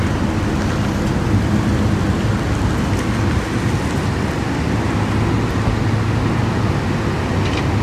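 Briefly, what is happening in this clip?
A vehicle engine idling steadily, a low even hum, with some wind noise on the microphone.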